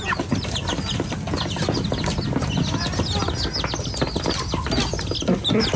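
A feeding flock of ducklings, chicks and hens: a constant chorus of many short, high peeps from the young birds, with hens clucking among them.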